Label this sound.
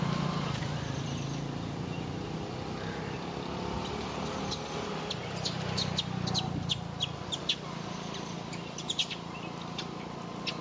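bird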